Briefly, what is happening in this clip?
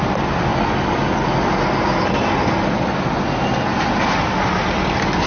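Road and traffic noise heard from inside a vehicle moving through city traffic.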